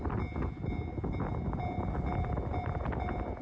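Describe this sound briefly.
Japanese railway level-crossing alarm ringing in a steady, fast repeating beat: the crossing is closed to warn of an approaching train. Under it is a loud, gusty rumble of wind on the microphone.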